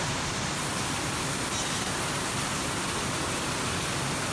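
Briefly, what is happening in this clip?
Heavy tropical-storm rain pouring down, a steady, even hiss with no break.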